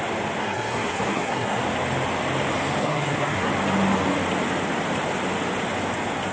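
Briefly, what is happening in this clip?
Steady hissing outdoor noise of a wet city street, traffic swishing on rain-soaked roads.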